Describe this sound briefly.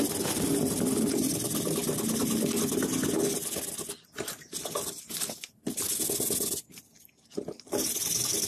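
Sandpaper rubbed back and forth over a wet wooden knife handle in wet sanding, a steady rasping hiss in stretches broken by a few short silences.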